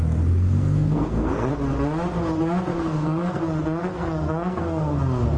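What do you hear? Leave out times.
Car engine revved up and down several times.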